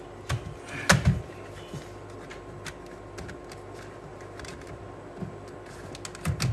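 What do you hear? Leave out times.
Plastic laptop casing knocking and clicking as the laptop is handled, closed and turned over onto a rubber bench mat.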